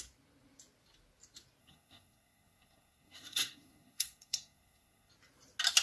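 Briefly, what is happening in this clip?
Scattered light plastic clicks, taps and scrapes from hands handling a car's third brake light LED strip and its clear plastic housing.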